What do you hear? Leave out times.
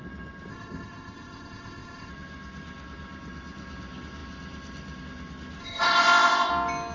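A pair of EMD SD9 diesel-electric locomotives (16-cylinder 567 engines) approach with a steady engine drone.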